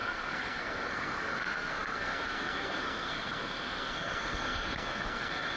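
Waterfall pouring into a plunge pool: a steady rush of water, with one sharp tap about four and a half seconds in.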